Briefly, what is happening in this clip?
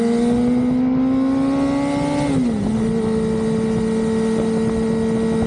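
2023 Suzuki GSX-R600's inline-four engine pulling through a gear.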